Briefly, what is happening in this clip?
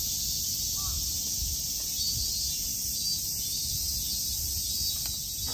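A steady, high-pitched chorus of summer insects shrilling without pause, with soft low rumbles underneath.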